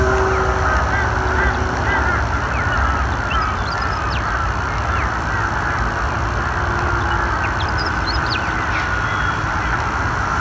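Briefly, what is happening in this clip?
Whine of the electric motor and three-blade propeller of an E-flite T-28 Trojan RC airplane in flight, wavering over a low rumble.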